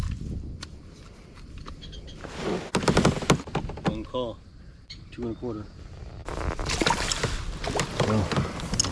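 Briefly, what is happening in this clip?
Wind rumble and handling knocks on a kayak.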